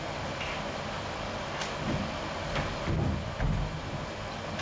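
A person dropping to his knees on a stage floor: a couple of low thuds a little past three seconds in, over steady room hiss with a few small clicks.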